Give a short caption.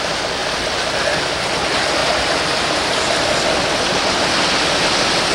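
Steady rushing noise of wind and water, slowly growing louder.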